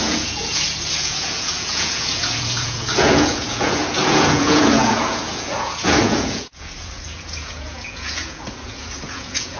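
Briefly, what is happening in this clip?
Water spraying from a garden hose onto a goat's wet coat and splashing onto the concrete floor, with irregular louder splashes.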